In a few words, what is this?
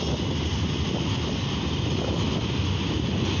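freight train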